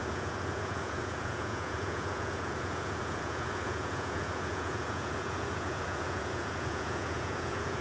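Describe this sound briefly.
A boat's engine running steadily under a constant rush of wind and water.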